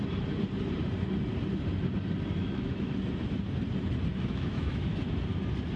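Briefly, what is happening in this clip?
CN freight train's cars rolling past close by: a loud, steady noise of steel wheels on rail.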